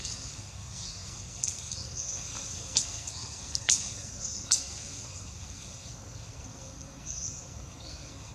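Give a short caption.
Small birds chirping in many short, high, rising and falling calls over a steady high hiss.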